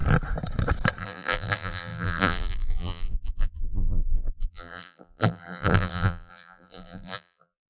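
Handling noise from a GoPro being moved about: loud scraping and rubbing on the camera, with many sharp knocks. The loudest stretch comes about two and a half to four and a half seconds in, and it turns mostly quiet with a few clicks near the end.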